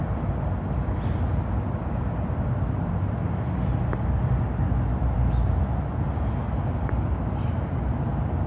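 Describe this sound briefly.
Outdoor background: a steady low rumble.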